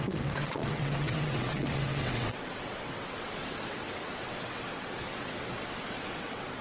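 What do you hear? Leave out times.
Motor vehicle running: a steady low engine hum with a few clicks.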